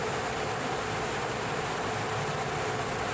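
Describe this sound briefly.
Steady, even hiss of background noise with no distinct event: the noise floor of the narration recording.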